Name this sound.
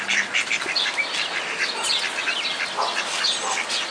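ducks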